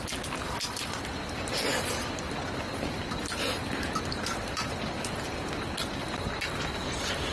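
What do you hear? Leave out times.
Eating rice and chicken by hand from a steel plate: fingers mixing the food, with chewing and scattered sharp clicks over a steady background hiss.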